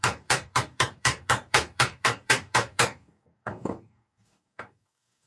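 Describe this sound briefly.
Hammer peening over copper rivets in a wooden dory's planking.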